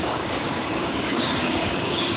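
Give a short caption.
Double-stack container freight train rolling past close by: steady rumble and clatter of wheels on rail, with short high wheel squeals.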